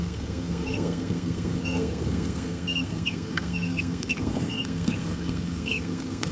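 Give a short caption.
Quail chicks peeping.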